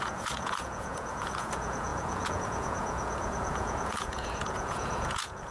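Plastic Rubik's Cube being turned by hand through a second-layer edge-insertion algorithm: about half a dozen sharp clicks as the layers snap round, spaced unevenly, one of the loudest near the end.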